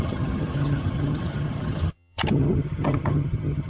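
A steady low hum with a faint high chirp repeating about twice a second, which breaks off abruptly just after two seconds. After it come a few sharp knocks.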